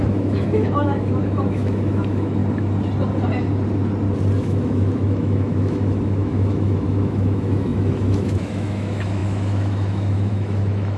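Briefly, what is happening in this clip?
Steady low hum of shop refrigeration units, with a few light rustles and clicks of plastic-wrapped food being handled.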